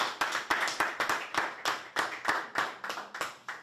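Hands clapping in applause, about four to five claps a second, dying away just before the end.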